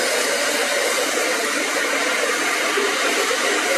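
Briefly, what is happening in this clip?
Diesel engines and hydraulics of several Caterpillar tracked excavators (a 320CL and a 320B among them) working under load: a steady mechanical drone with a few short knocks from tracks and buckets.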